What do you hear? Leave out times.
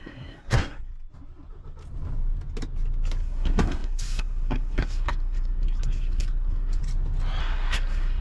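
Truck cab door slammed shut.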